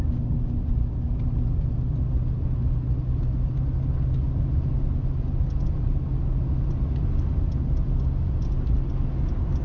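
Steady engine and road drone heard from inside a moving vehicle's cabin, with a constant low hum and a few faint ticks.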